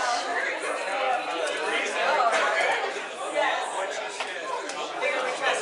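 Many people talking at once in a large hall: a congregation chatting and greeting one another, their voices overlapping with no one voice standing out.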